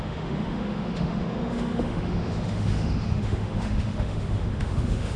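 Wind buffeting the microphone on a fishing boat, a steady low rumble with a faint steady hum underneath and a few small clicks.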